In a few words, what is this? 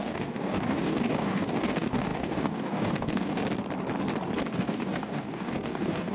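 road noise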